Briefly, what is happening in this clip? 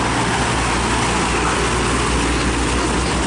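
Heavy diesel trucks and other traffic on a busy highway.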